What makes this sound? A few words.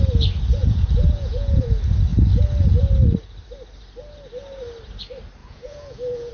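dove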